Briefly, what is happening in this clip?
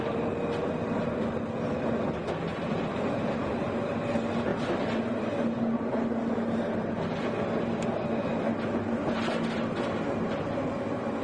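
Inside a moving Alstom Citadis light-rail tram: steady running noise of steel wheels on rail.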